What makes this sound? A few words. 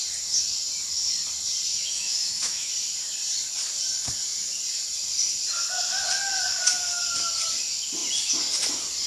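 rooster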